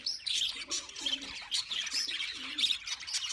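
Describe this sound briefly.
A flock of budgerigars chattering and warbling together: a dense, continuous mass of quick high chirps with no pause.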